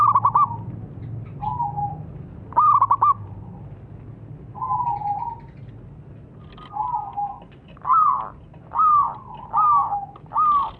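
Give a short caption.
Zebra dove (perkutut) cooing in repeated phrases.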